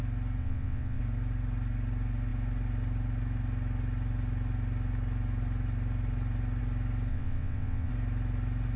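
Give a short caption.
Engine aboard an outrigger fishing boat running with a steady, loud low drone. The sound dips briefly a few times.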